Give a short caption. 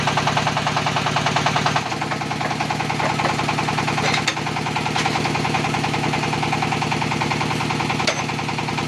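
Small single-cylinder horizontal diesel engine being hand-cranked.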